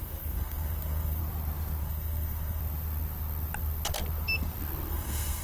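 A Canon DSLR's shutter fires once, two sharp clicks close together about three and a half seconds in, after a faint click just before. A short, faint beep follows. A steady low rumble runs underneath.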